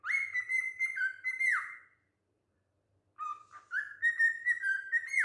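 Cockatiel whistling two similar phrases, about two seconds each. Each opens with a short low note, jumps to a higher whistle that steps down and back up between two pitches, and ends with a quick downward slide.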